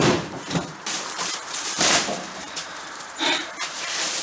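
Household belongings being handled while being sorted into bags: a sharp knock right at the start and another about two seconds in, with a fainter short sound near the end.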